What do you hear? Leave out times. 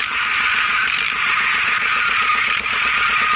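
Steady engine running sound for a toy tractor.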